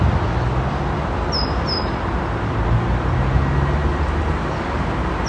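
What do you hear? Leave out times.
Low steady rumble of a distant train approaching, with slowly shifting low tones.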